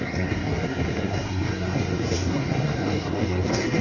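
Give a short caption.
An MBTA commuter train approaches.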